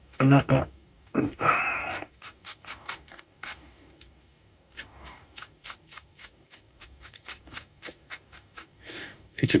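Stiff paintbrush dry-brushing over a 3D-printed plastic model: the bristles dab and flick across the surface in a quick, uneven run of short scratchy ticks.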